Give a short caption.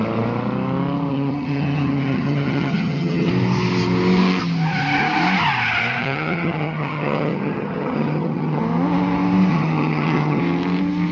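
Drift cars sliding through a hairpin, their engines revving up and down over and over while the tyres squeal and skid.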